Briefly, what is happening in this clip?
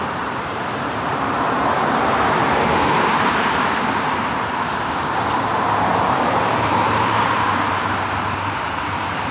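Traffic on a street.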